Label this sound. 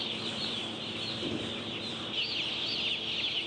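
chick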